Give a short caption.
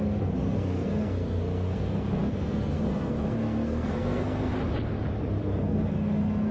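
Quad bike engine running steadily at an even pitch.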